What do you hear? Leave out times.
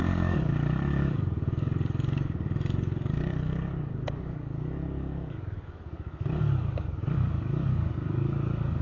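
Sport quad (ATV) engine running as the machine rides in loose sand, the throttle opening and easing off again and again.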